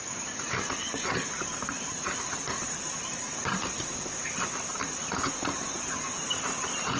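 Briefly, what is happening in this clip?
Hook-knife blade of a Flexcut Carvin'Jack folding carving tool cutting and scraping shavings from a softwood board, heard as scattered sharp clicks and knocks and stretches of scraping.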